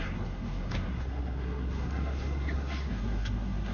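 Light clicks from a clear plastic sheet and plastic cups being handled on a bench: a sharp click at the start and a fainter one about a second in, over a steady low hum.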